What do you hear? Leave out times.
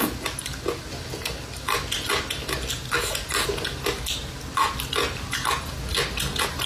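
Wooden chopsticks clicking and scraping against a porcelain bowl as rice porridge is shovelled from the bowl held at the mouth. The clicks come quickly and irregularly in clusters throughout.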